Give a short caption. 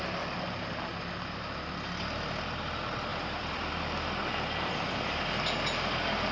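A Case 570M XT tractor's four-cylinder diesel engine running steadily, its pitch shifting a little at times.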